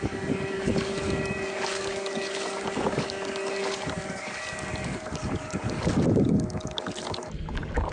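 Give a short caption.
Kayak paddle working the water, with splashes, knocks against the hull and wind on the microphone.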